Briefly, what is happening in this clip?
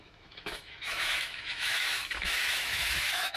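Sheets of depron foam being handled and slid over a foam wing on a wooden table.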